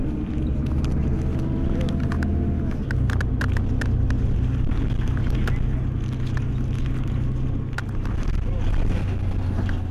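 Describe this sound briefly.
Mercedes-Benz Citaro city bus's rear-mounted diesel engine idling steadily at a standstill, a loud low hum.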